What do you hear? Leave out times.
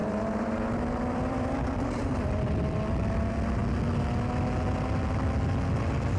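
Car engine at full throttle in a street race.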